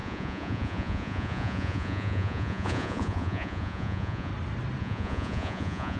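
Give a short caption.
Road traffic on a busy city avenue.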